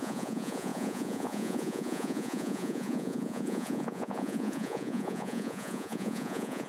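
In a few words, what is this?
motorboat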